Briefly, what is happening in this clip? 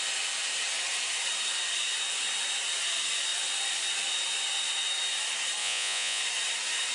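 Hand-held hair dryer blowing steadily on one setting over wet watercolour paper: an even rush of air with a thin high whine.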